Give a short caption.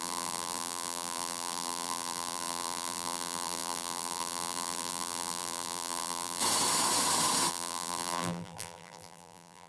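Front-loading washing machine with water rushing through it.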